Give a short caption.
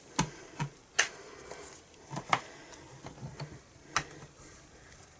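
Scattered clicks and taps as an ink pad is dabbed onto a clear photopolymer stamp and the hinged clear plate of a Stamparatus stamp-positioning tool is handled.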